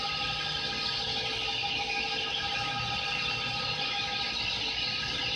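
CNC wheel lathe (CK6197W) turning the face of a spinning alloy wheel: the cutting tool and machine give a steady whine of several tones over a dense hiss.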